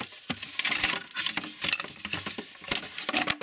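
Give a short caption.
Stacked chipboard and furniture-board panels handled and shifted, knocking and scraping against one another in irregular clatters.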